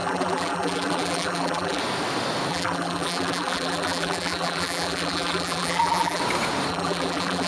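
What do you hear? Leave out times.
Model train running along its track, a steady rolling and motor rush heard from on board.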